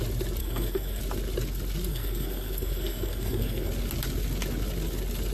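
Petromax Fire Kettle heating on its fire, with the water in its jacket boiling in a steady low bubbling hiss. A few faint clicks sound through it.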